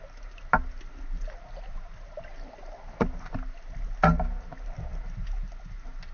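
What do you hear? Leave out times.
Underwater sound picked up by a camera mounted on a wooden speargun: a steady low water rumble with five sharp knocks, most likely from the gun and the speared fish being handled.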